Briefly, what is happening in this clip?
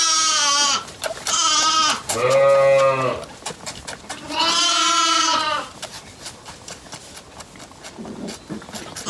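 Zwartbles lambs bleating, about eight separate bleats spread out with pauses between, some noticeably lower-pitched than others.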